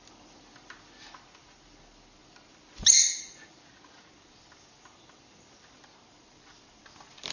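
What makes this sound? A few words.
lovebird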